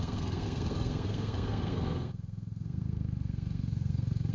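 Tillotson 225 single-cylinder engine in a converted motorcycle running under way. At first it is heard along with wind rushing over the rider's microphone. About two seconds in the wind drops away and the engine's steady exhaust beat comes through on its own, getting louder as the bike passes.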